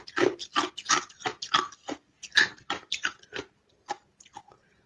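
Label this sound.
ice chewing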